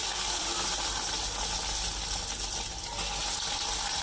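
Breaded potato-and-chicken tikki patties frying in hot ghee in a shallow pan: a steady sizzling hiss with fine crackling.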